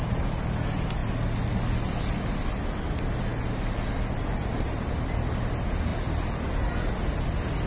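Steady low outdoor background rumble, with no distinct events.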